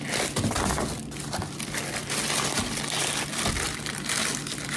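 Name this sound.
plastic cover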